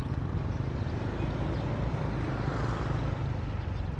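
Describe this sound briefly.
Steady din of a busy outdoor market with motorbike engines running, a constant low rumble under scattered background noise.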